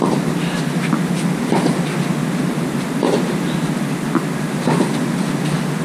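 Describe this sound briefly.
Tennis rally.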